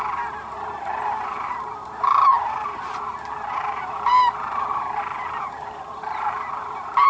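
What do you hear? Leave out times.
Large flock of sandhill cranes calling together: a steady chorus of overlapping calls.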